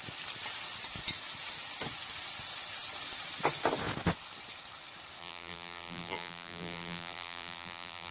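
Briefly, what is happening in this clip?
Onion, tomato and mashed potato sizzling in oil in a non-stick kadhai over a low flame, stirred with a wooden spatula. The steady high sizzle is broken by scattered soft clicks of the spatula against the pan.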